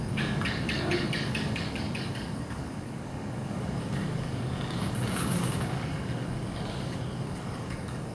參贊堂, Puli, Taiwan - Bats sound
Bats sound。
Zoon H2n (XY+MZ), CHEN, SHENG-WEN, 陳聖文